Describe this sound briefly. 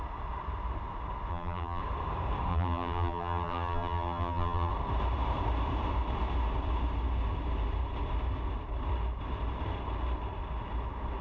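Motorcycle on the move.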